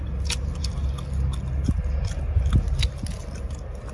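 Shrimp shell being peeled off by hand: scattered small crackles and clicks over a steady low rumble.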